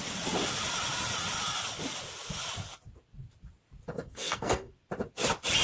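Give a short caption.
Cordless drill/driver spinning out the screws of an electrical panel cover in separate runs.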